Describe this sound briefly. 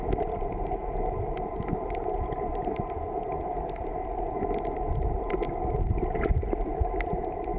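Muffled underwater sound picked up by a camera in the water: a steady droning hum over low, swelling rumbles of moving water, with scattered small clicks.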